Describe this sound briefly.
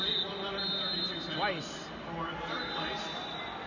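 Wrestling-tournament crowd in a large echoing arena: a steady din of many voices, with spectators and coaches shouting.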